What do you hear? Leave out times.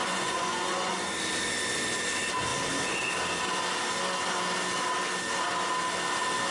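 VMC650 vertical machining center milling: the spindle runs and the cutting tool chews through the workpiece with a steady hiss and a continuous whine that wavers slightly in pitch.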